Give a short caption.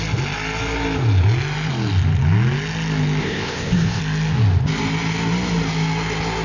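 Mud bog trucks' engines revving hard at high revs, the pitch swinging sharply down and back up many times.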